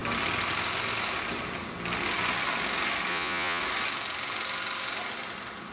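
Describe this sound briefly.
Portable bag-closing sewing machine running as it stitches the top of a filled woven sack shut.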